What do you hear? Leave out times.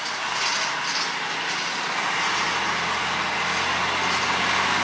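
Small sugar-cane railway locomotive moving slowly along overgrown track: a low engine hum under a steady rattle.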